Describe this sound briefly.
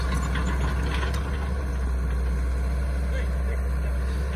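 Caterpillar E120B hydraulic excavator's diesel engine running steadily as the excavator digs mud, with a few short knocks and clanks.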